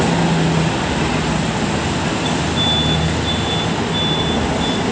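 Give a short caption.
Hong Kong double-decker electric tram running along its street track, heard from the upper deck: a continuous rumble of wheels on rails.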